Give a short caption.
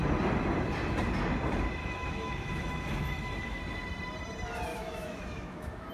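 R62A subway train pulling into an elevated station: a loud rumble of wheels on the rails.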